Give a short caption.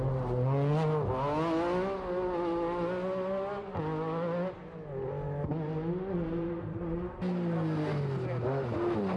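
MG Metro 6R4 rally car's naturally aspirated 3-litre V6 revving hard on a stage, its pitch climbing and dropping again and again as the driver works through the gears.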